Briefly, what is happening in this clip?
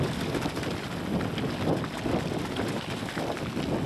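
Mountain bike riding over a loose, rocky gravel track: the tyres crunch on stones and the bike rattles in a dense run of small knocks, with wind buffeting the microphone.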